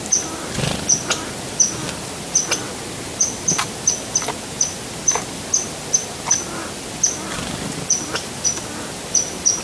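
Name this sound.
chickadee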